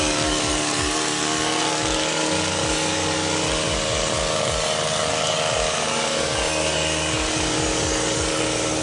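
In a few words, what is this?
hedge trimmer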